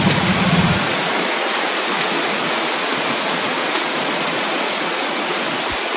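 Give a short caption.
Steady, even outdoor background hiss.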